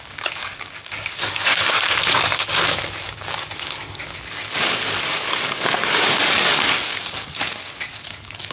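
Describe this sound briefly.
Paper being crumpled and pushed into a wood stove's firebox while kindling a fire.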